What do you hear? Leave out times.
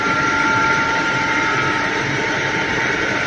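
A fire robot's water cannon shoots a high-pressure jet with a steady rushing and a steady high whine.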